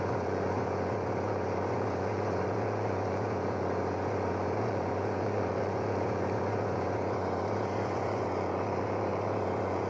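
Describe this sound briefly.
Mercedes-Benz MB-trac 1100 turbo's OM 366 A six-cylinder turbodiesel running loud and steady at a constant speed, close up.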